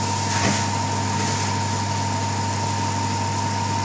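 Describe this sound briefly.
Steady mechanical hum: a low drone with a thin high tone over an even hiss.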